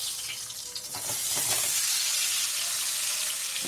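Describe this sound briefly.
Boiled potato pieces sizzling in hot oil in a kadai.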